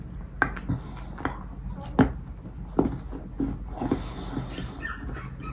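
A person chewing a mouthful of baked yellow sandy clay cookie and clay paste close to the microphone: irregular sharp crunches, about one every half second, softening toward the end.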